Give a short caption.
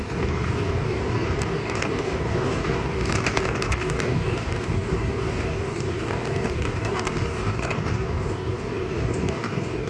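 Wind and road noise from a road bike riding at speed, with a steady hum from the tyres on the tarmac.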